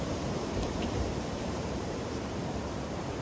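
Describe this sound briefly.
Ocean surf breaking on a sandy beach.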